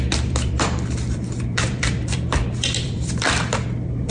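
Tarot deck being shuffled and cut by hand: an irregular run of crisp card clicks and slaps, several a second, over a steady low hum.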